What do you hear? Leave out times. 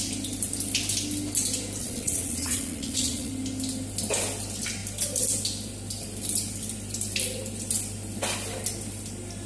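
Water running from a low wall tap and splashing in irregular bursts onto hands, face and arms and the tiled floor below as they are washed under it.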